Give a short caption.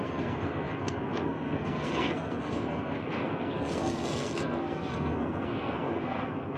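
Construction-site machinery engine running steadily during a concrete slab pour.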